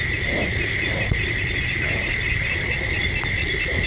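Steady chorus of night insects trilling at two high pitches, with one sharp click a little over a second in and two fainter ticks, one right at the start and one about three seconds in.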